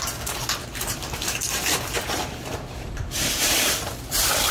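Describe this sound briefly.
Frozen plastic gel ice packs crinkling and rustling against the vest's fabric as they are handled and pushed into its pockets, in irregular bursts with short pauses.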